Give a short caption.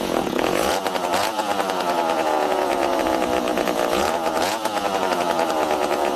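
Ported McCulloch Super Pro 70 two-stroke chainsaw running on its first start after porting and reassembly, revved again and again, its pitch falling back after each rev. It runs on only a small splash of fuel in the tank.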